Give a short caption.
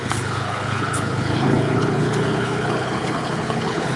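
Steady low motor hum, like an engine running at a distance, with a few faint high ticks over it.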